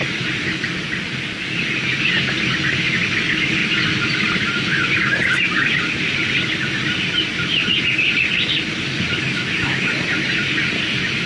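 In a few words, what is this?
birds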